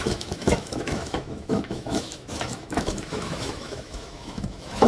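A cardboard box being pulled and worked open by hand: irregular scraping, rustling and small knocks of the cardboard packaging, with a louder bump near the end.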